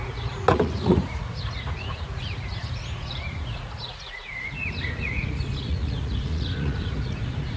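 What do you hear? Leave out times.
Small birds chirping steadily over a low hum, with a few sharp knocks.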